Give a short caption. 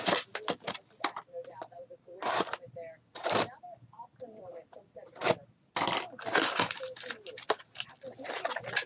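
Foil trading-card pack wrappers being torn open and crinkled by hand. The tearing and rustling come in irregular bursts.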